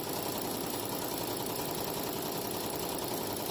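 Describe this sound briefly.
Multi-needle embroidery machine stitching at speed into jacket fabric: a steady, unbroken mechanical chatter of the needle bar and drive.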